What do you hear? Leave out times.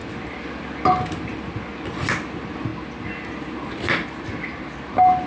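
Knife cutting raw potato into chunks by hand.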